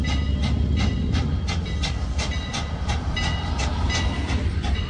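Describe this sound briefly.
Strasburg Rail Road steam locomotive No. 89, a 2-6-0, running slowly toward the station with a steady, even beat.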